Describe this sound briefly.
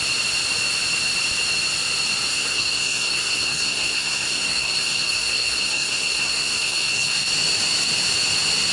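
F-15 fighter's jet engines running at ground idle: a steady high-pitched whine over a hiss.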